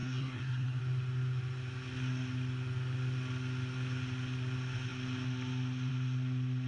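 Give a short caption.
Motor and propeller of an Apprentice S model airplane in steady cruising flight, heard from a camera on board.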